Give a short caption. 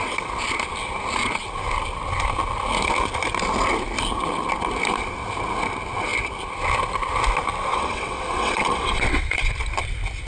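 Steady rumble of wind buffeting a GoPro action camera's microphone, with scattered knocks from handling or movement.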